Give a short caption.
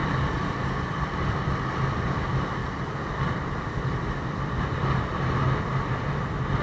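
Motorbike riding at a steady cruise: a low, even engine hum under wind and road noise.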